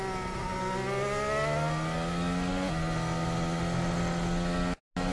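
Formula 1 car's 1.6-litre turbocharged V6 (Honda RA621H) accelerating out of a slow corner on full throttle. Engine pitch climbs steadily, steps with an upshift about two and a half seconds in, then stays high. The sound cuts out for a moment near the end.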